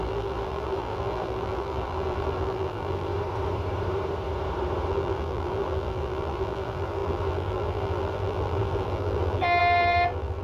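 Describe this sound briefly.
Regional passenger train running along the line, heard from inside its cab: a steady rumble with a constant hum.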